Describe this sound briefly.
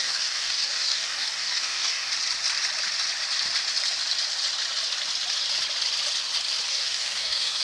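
Small stream of spring water trickling and splashing down over rock steps, as a steady hiss without letup.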